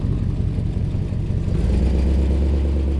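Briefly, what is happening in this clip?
A street rod's engine idling loudly with a fast, choppy exhaust pulse.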